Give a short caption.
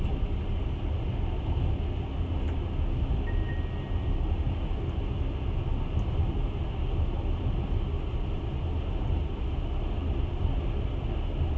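Passenger train running along the track, heard from inside the carriage as a steady rumble.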